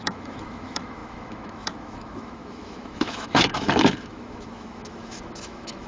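Sharp metal clicks from hand-handling the parts of an antique hand-crank Singer 28K sewing machine: a few single clicks about a second apart, then a short clattering rattle about halfway through.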